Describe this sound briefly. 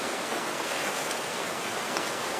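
Gunnison River rapids rushing over boulders, a steady even hiss of whitewater.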